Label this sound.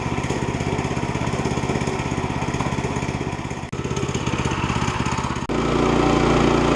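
sawmill engine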